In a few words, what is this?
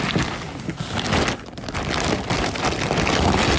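plastic bag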